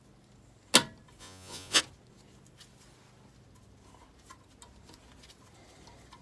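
Two sharp metallic clanks about a second apart, the first with a short ring, as metal tools are handled against the engine while a valve spring compressor is set up; light clicks and ticks of tool handling follow.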